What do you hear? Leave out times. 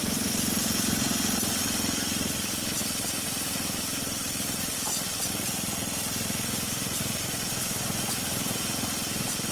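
Small engine of a motorized rail bike running steadily as it rolls along the track, under a steady hiss.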